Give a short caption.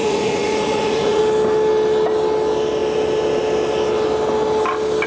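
Table saw running with a steady whine, its blade cutting a dado groove into wooden rail stock in repeated passes, the cutting noise swelling and fading as each piece is fed through. The dado is being widened a little at a time to fit a plywood panel.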